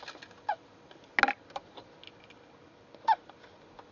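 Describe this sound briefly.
Alcohol mouthwash being swished around a closed mouth.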